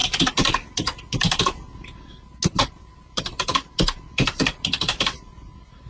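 Typing on a computer keyboard: quick runs of keystrokes in several bursts with short pauses between them, stopping about a second before the end.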